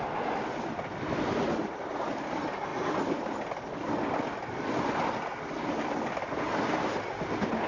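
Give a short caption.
InterCity 125 High Speed Train passing close by at speed, its Mark 3 coaches rolling past with a steady rail rumble and a clatter from the wheels that swells and fades at fairly even intervals.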